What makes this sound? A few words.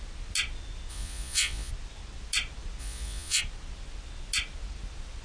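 clock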